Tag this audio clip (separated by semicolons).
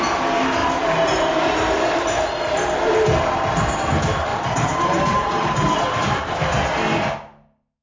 Ambience; Ambient; Atmo; Club; Dance; effect; FX; Peoples; Reverb